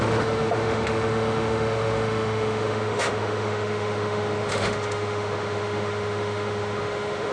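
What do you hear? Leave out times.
Volkswagen Vanagon Syncro van's engine driving up on a dirt road, getting steadily louder as it comes close.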